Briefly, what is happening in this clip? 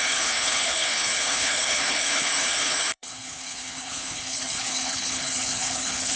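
Refurbished 1956 Hercus 9-inch lathe running under power on its three-phase motor and VFD: a steady whir with a faint whine.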